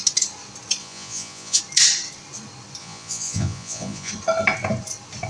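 Kitchen knife cutting through raw sweet potato held in the hand, with the pieces dropping into a glass bowl: scattered soft cuts, knocks and clicks, with one sharper ringing click about one and a half seconds in.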